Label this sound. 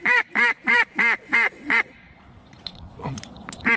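duck call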